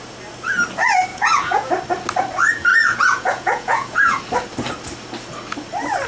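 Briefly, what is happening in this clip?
Four-week-old Berger des Pyrénées à face rase puppies yipping and whimpering as they play-fight.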